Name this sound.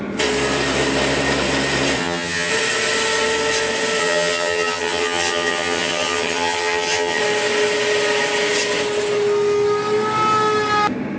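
welder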